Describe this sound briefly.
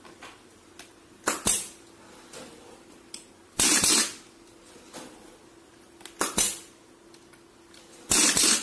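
Automated transformer-bobbin machinery running with a steady hum and a repeating high-pitched tone.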